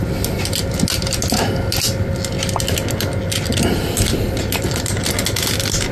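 Light, irregular clicks and taps of a plastic spudger prying at the plastic parts of a MechFanToys MFT F-03 42-SolarHalo transforming robot figure, with one sharper click about one and a half seconds in.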